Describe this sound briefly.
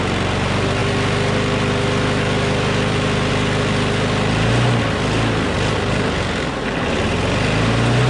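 Single-cylinder Briggs & Stratton Quantum engine on a Craftsman push mower running, its governor spring eased to bring down an rpm that was too high.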